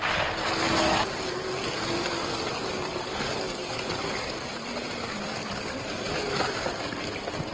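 1/10-scale RC crawler (Axial SCX10 II) with a 540 35-turn brushed motor driving over dry leaves: a low, wavering motor whine under rustling and crunching leaves. The leaf noise is loudest in a burst from about half a second to a second in.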